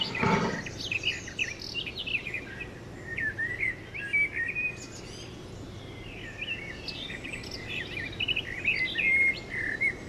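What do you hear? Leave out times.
Several songbirds singing and chirping, many short calls and trills overlapping throughout.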